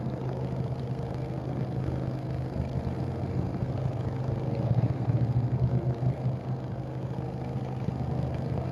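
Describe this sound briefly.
Heavy truck's diesel engine running, heard from inside the cab while driving.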